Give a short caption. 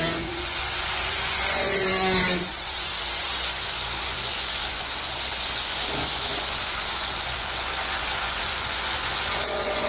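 Angle grinder cutting through the Jeep Cherokee's steel hood panel, its motor pitch sagging under load and climbing back as the pressure eases, with several brief lifts along the cut.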